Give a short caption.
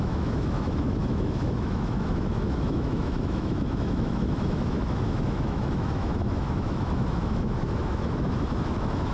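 Steady wind noise on the microphone, a loud, low rumble that never lets up.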